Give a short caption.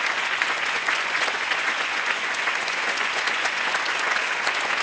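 Theatre audience applauding.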